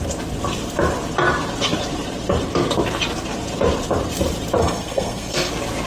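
Wooden spoon stirring blended tomato sauce in a metal pot, knocking against the pot's side and bottom in about eight irregular clacks, over a faint sizzle from the hot pan.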